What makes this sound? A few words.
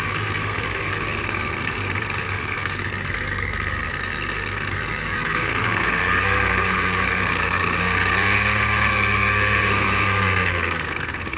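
paramotor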